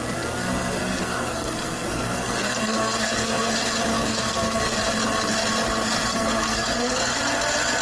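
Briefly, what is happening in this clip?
Tramontina by Breville stand mixer running, its beater mixing flour into a cake batter at low speed: a steady motor whine.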